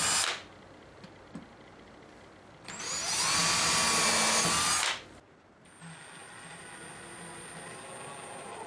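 Cordless drill driving wood screws into a redwood box: a short spin right at the start, then a longer run of about two seconds with the motor whine climbing and then holding, stopping abruptly.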